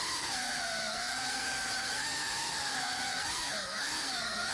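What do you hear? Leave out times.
FPV drone's electric motors and propellers buzzing loudly, the whine wavering up and down in pitch with the throttle.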